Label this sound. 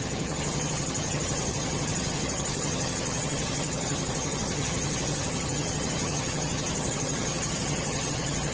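machine hum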